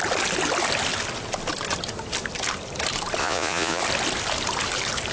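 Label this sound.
water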